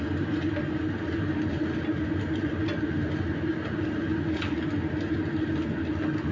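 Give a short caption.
Fish and chopped chili, garlic and shallots stir-frying in a frying pan, over a steady machine-like hum. A few light clicks as the wooden spatula strikes the pan.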